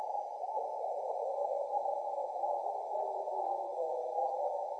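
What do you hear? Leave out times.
Garbled ham radio reception played backwards with reverb through a Vox amplifier: a continuous thin, narrow-band warble with no clear words.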